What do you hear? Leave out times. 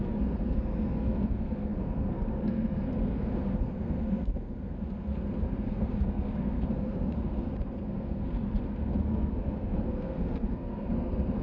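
Steady wind rush on the microphone of a camera riding along in a road bicycle race, heaviest in the low end, with tyre and road noise underneath.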